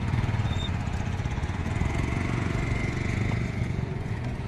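Motorcycle engine idling close by: a steady low rumble.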